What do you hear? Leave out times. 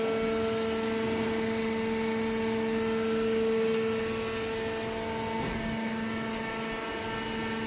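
Hydraulic cardboard baler's power unit running: the electric motor and hydraulic pump give a steady, even-pitched hum.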